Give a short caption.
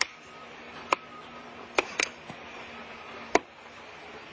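Axe poll hammering a plastic felling wedge into the back cut of a large tree.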